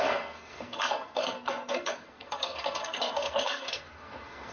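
Steel parts clinking and clattering as they are handled and set into a welding fixture: a quick run of sharp metal knocks, some ringing brightly, that stops about four seconds in.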